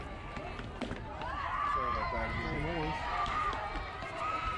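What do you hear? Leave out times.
Softball players' high-pitched voices calling and chattering across the field.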